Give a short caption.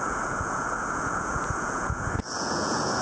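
Loud, steady rush of whitewater rapids pouring over boulders.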